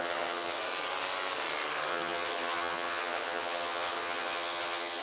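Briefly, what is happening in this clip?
A pack of small-displacement racing motorcycles running at high revs, many engines buzzing over one another, their pitch rising and falling as the bikes pass.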